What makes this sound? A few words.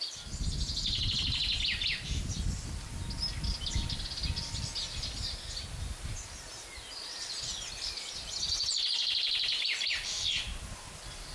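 ocean surf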